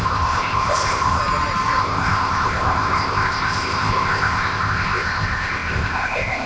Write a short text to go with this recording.
From the sound of the various play areas, Binaural recording, Zoom H6+ Soundman OKM II